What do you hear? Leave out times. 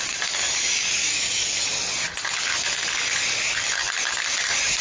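Aerosol spray paint can spraying in a long, steady hiss.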